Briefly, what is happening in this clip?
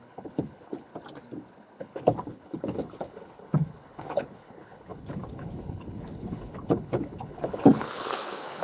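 Water lapping against the hull of an anchored small boat.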